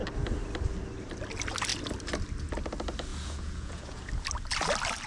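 A small bass thrashing and splashing at the water's surface beside the boat as it is reeled in. There are a few sharp splashes and clicks, the loudest near the end, over a steady low wind rumble on the microphone.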